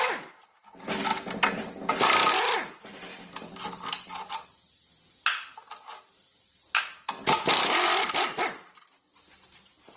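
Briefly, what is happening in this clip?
Workshop clatter of tools and steel gearbox parts during the teardown of a ZF 16S 151 sixteen-speed truck gearbox. There are irregular knocks and clanks.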